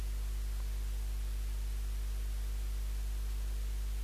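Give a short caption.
Steady low electrical hum, a constant buzz with even overtones, and nothing else.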